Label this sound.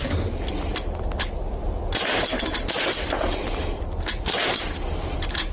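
pellet gun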